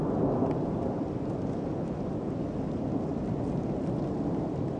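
Thunder from a thunderstorm, a steady low rumble with rain falling. It is a little stronger in the first second.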